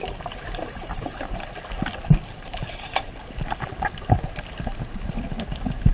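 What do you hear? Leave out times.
Underwater sound heard through a diving camera.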